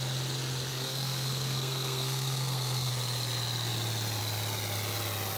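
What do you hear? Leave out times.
Allis-Chalmers D21 diesel tractor pulling a weight-transfer sled at full throttle.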